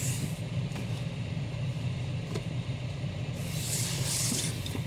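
Comic books rustling and sliding against a cardboard shipping box as they are pulled out, briefly at the start and for longer around four seconds in, over a steady low background hum.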